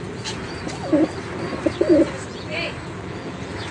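Domestic pigeons cooing: a few short, low coos between about one and two and a half seconds in.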